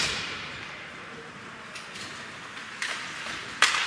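Sharp cracks of ice hockey play, the puck and sticks striking in an echoing rink: one just after the start, then two more about three and four seconds in, the last the loudest.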